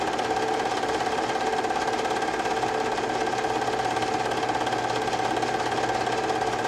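Film projector running: a steady mechanical whir with a fast, even flutter from the film advancing through the gate.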